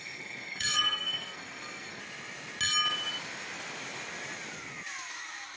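Angle grinder with a thin cutting disc running at speed and cutting through a square metal bar, with a steady high whine. Two sharp metallic clangs with ringing about two seconds apart are the loudest sounds. Near the end the whine falls steadily in pitch as the grinder spins down.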